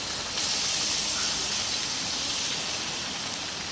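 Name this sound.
frying oil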